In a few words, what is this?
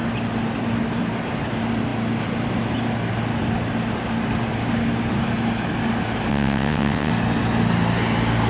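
motor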